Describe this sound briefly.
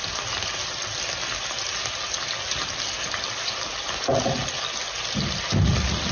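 Cod fillets frying in oil in a nonstick pan, a steady crackling sizzle.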